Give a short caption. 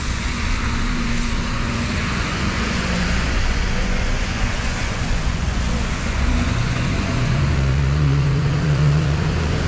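Road traffic on wet tarmac: double-decker buses and cars passing with a hiss of tyres on the wet road and a low engine hum.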